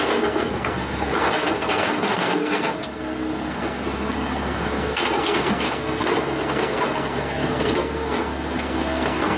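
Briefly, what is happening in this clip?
Excavator's diesel engine and hydraulics running, with repeated knocks and clanks of metal and wood throughout.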